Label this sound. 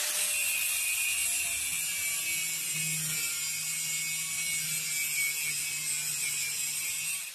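angle grinder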